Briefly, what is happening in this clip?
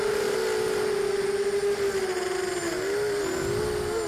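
QAV250 racing miniquad's four brushless motors and propellers whining close to the onboard camera's microphone, the pitch wavering up and down with the throttle through the corners.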